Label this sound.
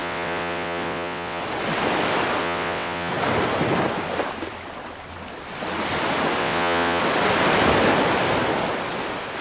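sea waves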